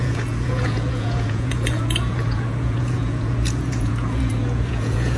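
A person chewing food, with a few faint clicks of a utensil, over a steady low hum.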